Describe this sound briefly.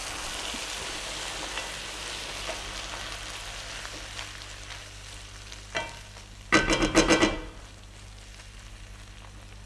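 Githeri of maize, beans, potatoes and meat sizzling in a hot pan while a wooden spoon stirs it.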